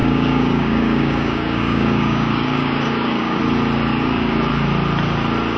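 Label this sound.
generator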